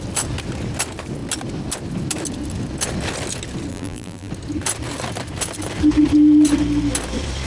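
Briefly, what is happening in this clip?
Dishes and cutlery being hand-washed in a plastic basin of water: water sloshing and metal utensils clinking.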